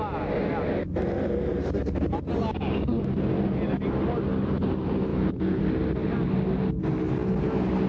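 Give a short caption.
Vehicle engines idling at a standstill, a steady low hum with broadband noise over it and faint voices in the background.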